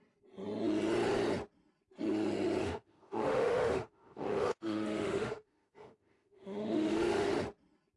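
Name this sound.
bear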